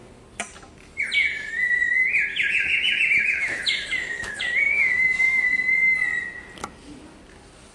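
A small handheld whistle blown to imitate a bird's call: a warbling, trilling high note that starts about a second in, breaks briefly, then settles into one long steady note that stops about a second before the end.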